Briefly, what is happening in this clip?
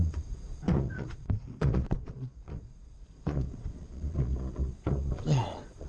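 Ford pickup's tailgate being unlatched and lowered.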